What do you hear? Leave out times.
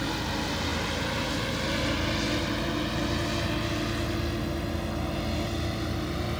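Electric motors and propellers of a small tandem tilt-wing VTOL testbed in flight: a steady whine made of several tones at once, drifting slightly in pitch.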